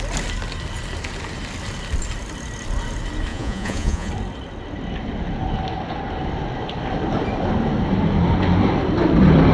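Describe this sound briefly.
A motor vehicle passing by.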